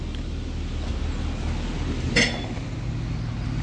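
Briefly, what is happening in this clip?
Heavy diesel construction engine running steadily.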